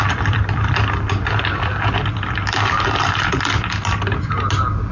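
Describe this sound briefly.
Glass straw stirring iced coffee in a double-walled glass mug.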